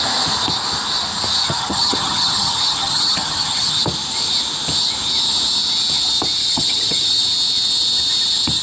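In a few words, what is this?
insects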